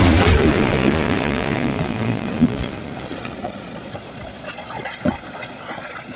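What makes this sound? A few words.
explosion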